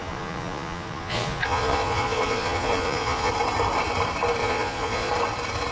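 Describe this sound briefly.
Red silicone spatula stirring melted white chocolate in a stone-coated saucepan, with soft scraping and light taps against the pan.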